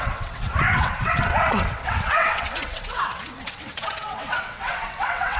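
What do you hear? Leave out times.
Hunting dogs barking and yelping, over the thud of running footsteps and brushing through undergrowth close to the microphone.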